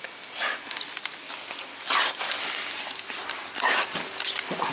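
Siberian husky sniffing and huffing close to the microphone, a few short breathy puffs about a second and a half apart.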